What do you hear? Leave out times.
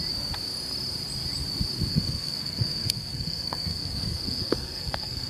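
Insects trilling steadily on one high pitch, unbroken throughout.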